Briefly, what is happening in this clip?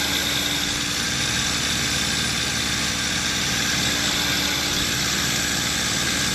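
P-51 Mustang's Packard Merlin V-12 engine and propeller running steadily in cruise flight, heard from inside the cockpit along with wind noise.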